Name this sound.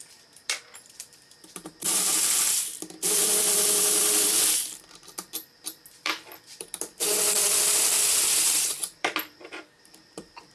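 power tool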